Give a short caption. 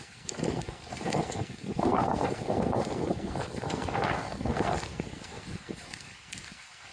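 Wind buffeting the microphone in irregular gusts.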